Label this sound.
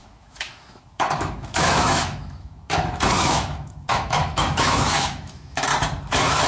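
cordless drill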